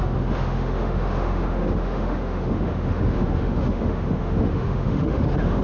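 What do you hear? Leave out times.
Canal tour boat's motor running with a steady low hum, under water splashing along the hull and wind buffeting the microphone.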